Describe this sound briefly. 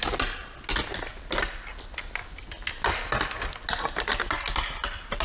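Red deer feeding at a hay bale in snow: irregular rustling, crinkling and crunching of hay being pulled at and of hooves on snow.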